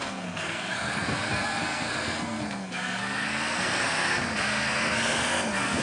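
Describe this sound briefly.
Heavy logging truck's engine labouring through deep mud.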